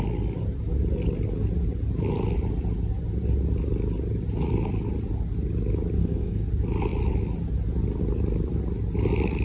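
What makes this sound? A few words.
cat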